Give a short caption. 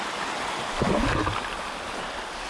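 Stream water running over rocks with a steady rush.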